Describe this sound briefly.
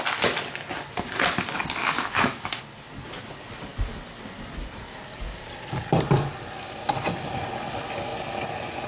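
Plastic and paper food wrapping crinkling and rustling as packages are handled and unwrapped, with a few sharp crackles.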